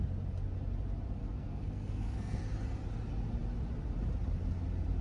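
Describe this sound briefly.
Cabin noise inside a moving 2002 Jeep Grand Cherokee on a wet road: a steady deep engine and tyre rumble.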